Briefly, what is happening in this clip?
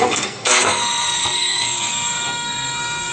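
Usha Janome Memory Craft 550E computerised embroidery machine starting up: its motors whir and tick in uneven spells, with a steady whine between them.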